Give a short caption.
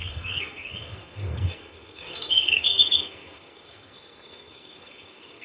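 Forest ambience: a few short chirping bird calls, one sweeping downward, over a steady pulsing insect trill.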